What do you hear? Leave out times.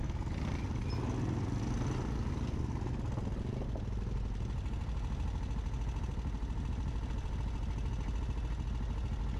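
ATV engine running, its pitch rising and falling a few times as the throttle changes.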